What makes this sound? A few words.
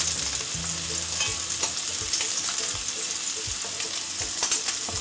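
frying food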